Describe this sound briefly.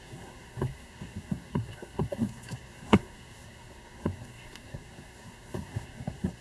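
A silicone spatula stirring a thick condensed-soup mixture in a stainless steel bowl: irregular wet slopping.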